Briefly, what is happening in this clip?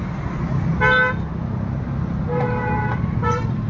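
Road traffic rumbling steadily with several vehicle horns honking.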